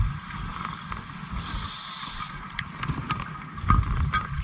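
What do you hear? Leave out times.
Scuba diver breathing through a regulator underwater.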